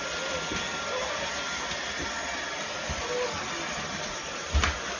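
Toy trains running around their track layout: a steady whirring hum of small motors and wheels, with one short low knock near the end.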